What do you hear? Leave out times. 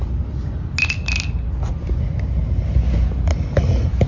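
Wooden and plastic toy construction pieces clicking and knocking together as the assembled toy is handled and set down on a hard floor.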